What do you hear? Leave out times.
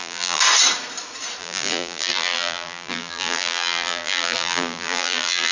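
Ceramic tiles clinking and scraping against one another as they are handled and lifted out of a stack in a tub.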